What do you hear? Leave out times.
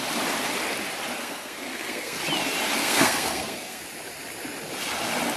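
Small waves breaking and washing up the beach.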